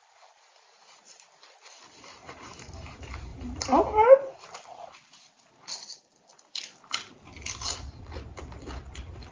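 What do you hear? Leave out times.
Close-miked chewing of a mouthful of grinder salad sandwich: wet chewing with many sharp mouth clicks and smacks, broken by a few short hummed 'mmm' sounds that rise and fall in pitch.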